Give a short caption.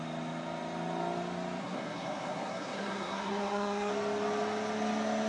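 BMW F30 335i's turbocharged 3.0-litre inline-six revving slowly upward through an iPE valved exhaust with its valves closed, getting louder as it climbs.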